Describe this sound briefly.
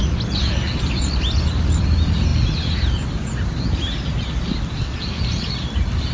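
Small birds chirping and twittering over a steady low outdoor rumble.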